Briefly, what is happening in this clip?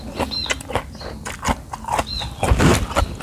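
Close-up chewing of raw beef liver.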